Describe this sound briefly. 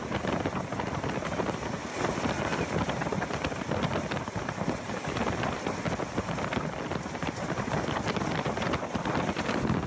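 Two steam locomotives, 3016 and NSW C36 class 3642, running side by side on parallel tracks at speed: a steady, dense rush of exhaust, wheel and rail noise, with wind on the microphone.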